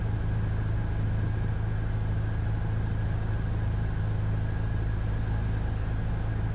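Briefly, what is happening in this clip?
Light aircraft's engine and propeller droning steadily, heard from inside the cabin during the approach to land.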